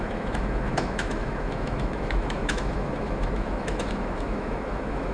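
Computer keyboard being typed on: irregular key clicks, a few a second, over a steady background hiss and low hum.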